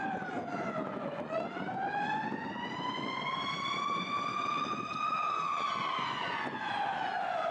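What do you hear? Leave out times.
An emergency vehicle's siren wailing.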